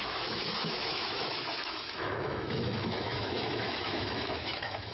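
Smart car speeding along a wet road and crashing into a concrete wall: a steady rushing, splashing hiss that grows louder again about two and a half seconds in.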